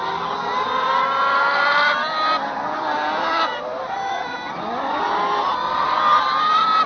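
A flock of brown hens calling, with many drawn-out, slightly rising calls overlapping at once.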